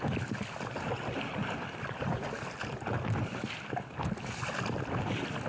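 Choppy water splashing and slapping irregularly against an inflatable kayak, with wind buffeting the microphone; one slap about three seconds in is the loudest.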